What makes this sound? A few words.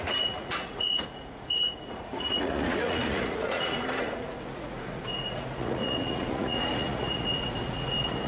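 backup alarm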